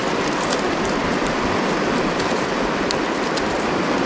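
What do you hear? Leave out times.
Steady rushing of a river flowing past, with a few faint sharp clicks from dry sticks being handled and bound into a bundle.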